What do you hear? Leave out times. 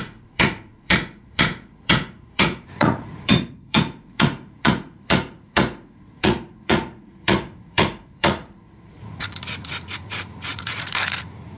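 Hammer driving a long steel drift against a Jeep XJ front sway bar fitting.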